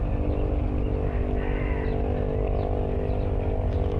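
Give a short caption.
Wind rumbling on the microphone.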